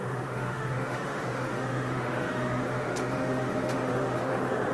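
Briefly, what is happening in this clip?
Distant search-and-rescue helicopter hovering: a steady low drone from its rotors and engines that swells and eases slightly.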